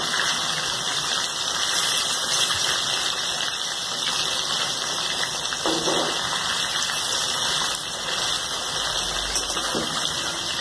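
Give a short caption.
Masala-coated fish pieces shallow-frying in hot oil in a kadhai on a low flame: a steady sizzle of bubbling oil.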